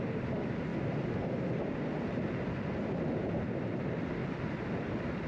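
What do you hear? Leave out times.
Wind rushing over the microphone, with tyre and road noise, while a Kaabo Wolf King GT electric scooter is ridden fast.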